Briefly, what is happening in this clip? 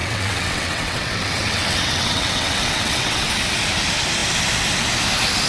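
Steady road-traffic noise from cars on a wet, slushy road: a continuous hiss of tyres over water and ice with a low engine rumble.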